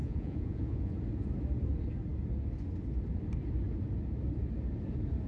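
Steady low rumble of an Airbus A320-233's IAE V2500 turbofan engines and rushing airflow, heard from inside the cabin during the descent on approach.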